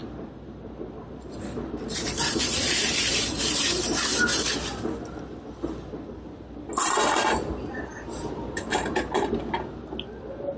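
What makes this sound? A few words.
dog bowl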